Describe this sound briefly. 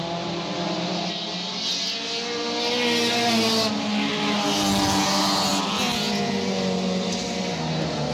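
Modified race cars' engines revving hard as they pass one after another, climbing in pitch and dropping back again and again, with a faint tyre squeal.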